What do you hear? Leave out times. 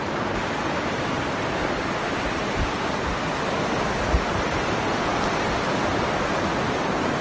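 Shallow mountain river rushing over a rocky bed, a steady wash of water noise.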